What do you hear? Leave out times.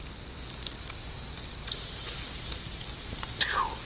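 Flour-battered frog legs frying in hot grease in a skillet: a steady sizzle with scattered crackles.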